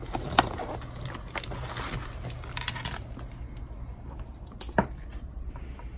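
Handling noise from fitting a Cardo Freecom 2+ intercom mount onto a helmet shell and working the helmet's padding: plastic clicks and rustling. Two sharp clicks stand out, one about half a second in and a louder one about five seconds in.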